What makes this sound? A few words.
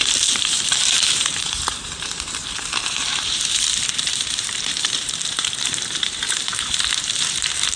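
frying pan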